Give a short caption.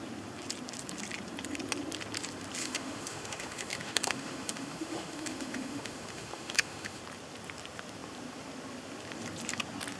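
A cat chewing and crunching food: faint, irregular crunches.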